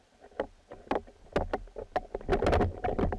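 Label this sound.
camera rig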